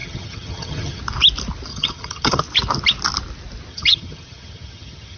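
Newly hatching chicken chick, still partly in its shell, giving about five faint, short, high peeps, each falling in pitch, in the middle of the stretch, with a little faint rustling.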